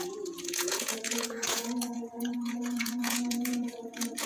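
Plastic snack sachets crinkling and crackling in the hands, with many short sharp clicks, as they are squeezed and bitten open. A faint steady hum-like tone sounds underneath for about two seconds in the middle.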